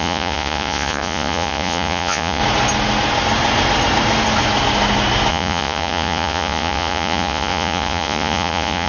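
Heavy-duty tow trucks' diesel engines running at a steady speed with a constant hum, powering the booms that lift an overturned dump truck. A single sharp click about a second in.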